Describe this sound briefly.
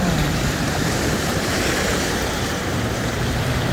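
Sea waves washing and breaking over shoreline rocks, a steady surf noise that swells and eases, with wind buffeting the microphone.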